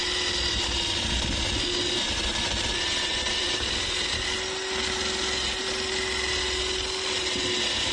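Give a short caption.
Cordless 18 V Black & Decker drill running steadily with a cleaning attachment against a cast-iron valve handwheel, scrubbing off rust.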